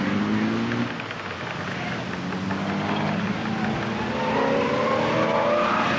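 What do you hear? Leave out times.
Off-road competition vehicles' engines revving hard over rough ground, the note climbing and dropping again and again through the gears.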